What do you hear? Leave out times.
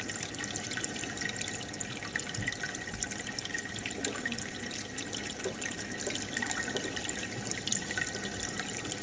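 Aquarium water bubbling and trickling steadily, with a dense fizz of tiny bubble pops.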